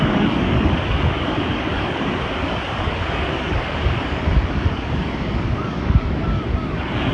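Ocean surf breaking and washing below, with wind buffeting the microphone in low rumbles; the rush of the surf grows louder near the end as a wave breaks.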